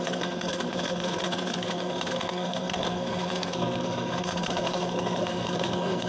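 MIG welding arc on steel, crackling and sputtering steadily as a bead is laid, with a low steady hum underneath.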